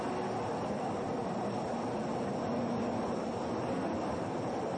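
Rhaetian Railway train on the Arosa line running along the track, heard from aboard the observation car: a steady, loud rolling noise of wheels on rail.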